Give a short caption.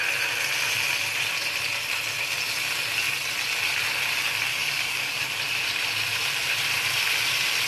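Masala-coated taro root pieces sizzling steadily in hot oil, starting suddenly as the first pieces go into the pan.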